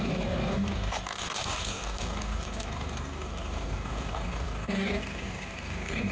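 A car tyre rolling slowly over a clear plastic tub of water beads, the tub breaking with a cluster of sharp cracks about a second in and another crack a second later. The car's engine idles steadily underneath.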